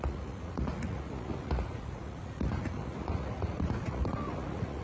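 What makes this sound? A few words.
fireworks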